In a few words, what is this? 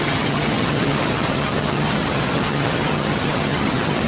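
ambient noise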